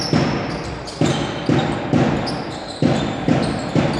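A basketball being dribbled on a hardwood court, bouncing about twice a second, each bounce echoing in the hall.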